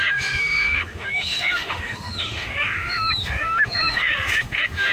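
A flock of gulls and other waterbirds calling over one another: many short, overlapping squawks.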